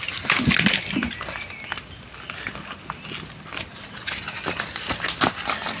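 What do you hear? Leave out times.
Dry coconut husk torn apart by hand, its fibres ripping and crackling.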